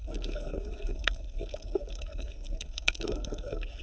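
Underwater water ambience: a steady low rumble with a haze of water noise and scattered sharp clicks, one louder click near the end.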